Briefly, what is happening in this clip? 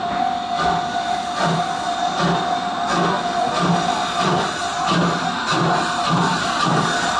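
Chichibu Railway's C58 363 steam locomotive pulling away from a stand.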